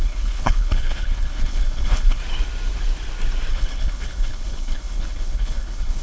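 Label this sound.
wind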